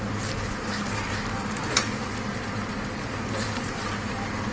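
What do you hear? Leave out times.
Spiced masala paste sizzling in oil in a wok as it is stirred with a metal spatula.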